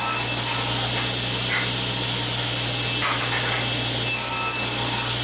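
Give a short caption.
A shop power tool's electric motor runs steadily with a low hum and a whine, with occasional knocks of wood.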